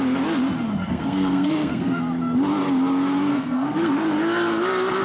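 Porsche 911 GT3 RS rally car's flat-six engine revving hard, its pitch dipping and climbing with the throttle, with tyre skid noise.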